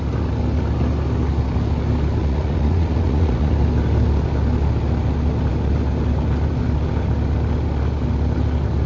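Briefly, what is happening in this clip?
Residential R-22 air-conditioning condensing unit running: a steady electrical hum from the compressor under the rush of air from the condenser fan.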